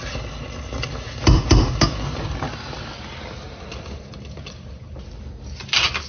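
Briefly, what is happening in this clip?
Kitchen preparation sounds.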